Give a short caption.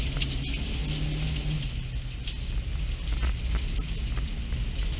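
Car driving over snow, heard from inside the cabin: a steady low engine and road rumble, with scattered light ticks of snow pattering against the body.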